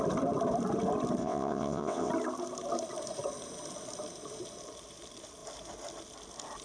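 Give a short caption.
Scuba diver's exhaled breath bubbling out of an open-circuit regulator, heard underwater.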